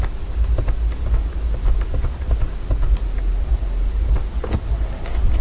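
Irregular, scattered clicks of a computer mouse and keyboard being worked at a desk, over a low steady hum.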